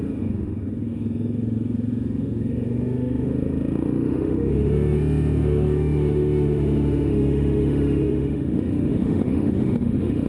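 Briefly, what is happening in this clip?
Yamaha Grizzly 700 ATV's engine running under way.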